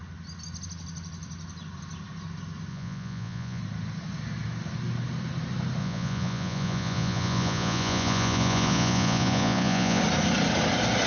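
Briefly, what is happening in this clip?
PKP Intercity passenger train approaching and passing at speed.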